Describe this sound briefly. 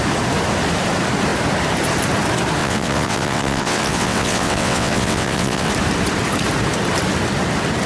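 Steady rush of a swollen creek's flowing water.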